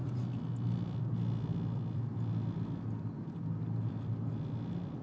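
Car driving, heard from inside the cabin: a steady low drone of engine and road noise that gets a little louder about half a second in.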